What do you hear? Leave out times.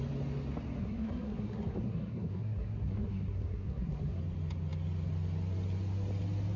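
VW Golf Cabrio's supercharged G60 four-cylinder engine running under way, heard from inside the car's cabin over road noise.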